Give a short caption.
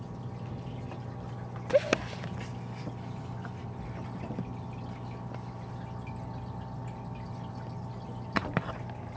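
Aquarium water trickling and dripping, with bubbles rising in the tank, over the steady hum of the tank's equipment. A few sharp knocks come through.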